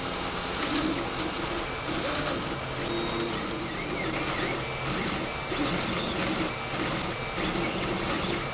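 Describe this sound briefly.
Creality 3D printer running a print: the stepper motors whir and warble in shifting tones as the print head moves.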